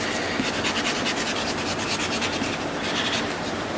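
An eraser rubbed on paper to clean it: light, quick scratchy strokes.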